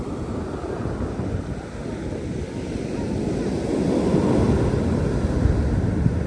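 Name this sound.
ocean surf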